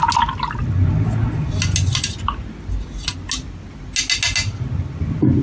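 Paintbrush rinsed in a plastic cup of water to wash off gouache paint, clicking and tapping against the cup in short clusters, the last a quick run of about five taps. Near the end the cup is set down with a dull knock.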